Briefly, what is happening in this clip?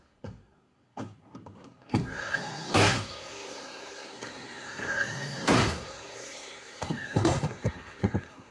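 Pine tongue-and-groove boarding being fitted by hand.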